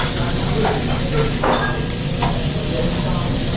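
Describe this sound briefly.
Kobe beef steak sizzling on a hot teppanyaki steel griddle, with a few sharp clinks of the chef's knife and fork against the plate as the meat is cut.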